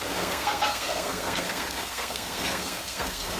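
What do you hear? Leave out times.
Garlic frying in oil in a stovetop pan, sizzling steadily, with small clicks and scrapes now and then.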